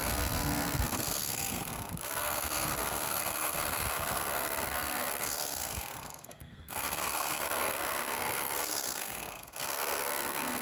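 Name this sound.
electric knife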